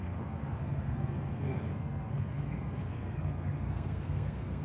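Outdoor ambience by a swampy pond: a steady low rumble with faint, scattered high-pitched chirps.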